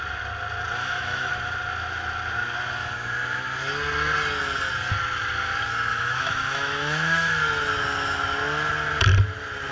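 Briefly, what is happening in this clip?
Snowmobile engine running while riding, its pitch rising and falling with the throttle.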